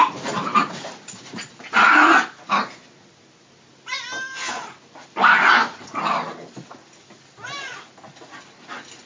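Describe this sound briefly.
A pit bull and a Chinese Crested dog play-fighting.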